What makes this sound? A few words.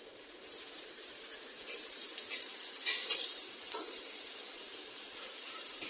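frying food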